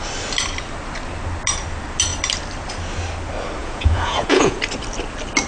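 Metal chopsticks clicking sharply against a plate several times while a person eats, with soft chewing and a breath about two-thirds of the way in.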